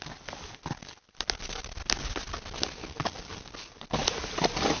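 Rocky Mountain Horse's hooves walking through dry leaf litter, uneven crunching steps and rustling. The sound dips almost to nothing for a moment about a second in and grows louder about four seconds in.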